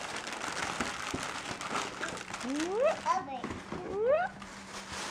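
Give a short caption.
Paper crinkling steadily as a present is unwrapped, with a young child's voice in a few rising and falling sounds.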